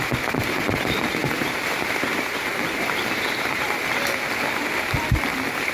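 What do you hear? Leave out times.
Rain pattering and dripping.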